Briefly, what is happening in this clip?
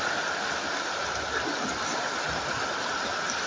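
Fast river water rushing steadily over rocks.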